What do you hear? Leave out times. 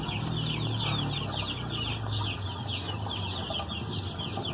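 Chickens clucking in the background, over a dense high chirping that runs throughout.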